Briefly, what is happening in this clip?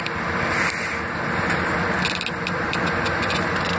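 A steady low hum.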